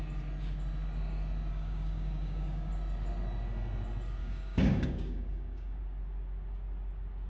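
Electric-hydraulic loading dock leveler: its pump motor hums steadily, then about five seconds in the steel deck plate comes down onto the trailer floor with a single loud metal bang, and the hum stops.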